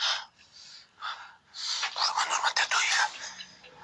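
Hoarse, whispered voices and heavy breathing in short breathy bursts; the longest and loudest comes about two seconds in and lasts over a second.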